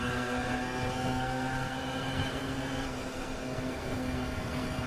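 Simson 50 cc two-stroke moped engine running at a steady cruising speed, its note holding one pitch; the higher part of the note fades about three seconds in. Wind rumbles on the helmet/GoPro microphone underneath.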